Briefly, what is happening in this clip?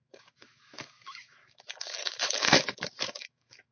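A hockey card pack's plastic wrapper being torn open and crinkled by hand. There are a few light handling clicks.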